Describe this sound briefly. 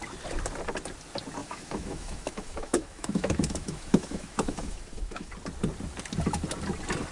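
Water slapping and sloshing against the hull of a small open boat drifting at sea, in irregular swells with scattered knocks and clicks.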